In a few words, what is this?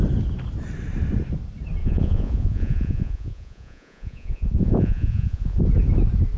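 wind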